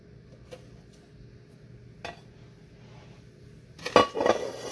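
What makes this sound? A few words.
pouring pitcher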